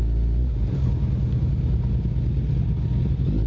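Suzuki Hayabusa's inline-four engine running steadily as the bike is ridden slowly, heard from the rider's position.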